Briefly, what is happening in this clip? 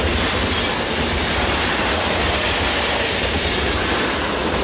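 Train running on the rails: a steady low rumble under an even, noisy clatter.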